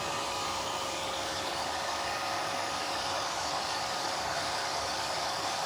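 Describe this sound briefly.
BWD5-40 stainless steel variable-speed booster pump running at about 5.5 bar with water rushing through the test pipework: a steady, higher-pitched hum over a rushing hiss.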